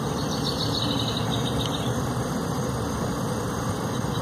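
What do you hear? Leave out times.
Steady outdoor background hiss.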